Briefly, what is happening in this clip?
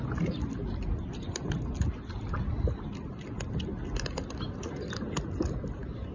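Two tabby cats crunching dry kibble: faint, quick, irregular crunches and clicks as they chew.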